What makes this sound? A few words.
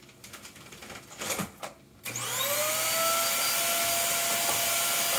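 vacuum cleaner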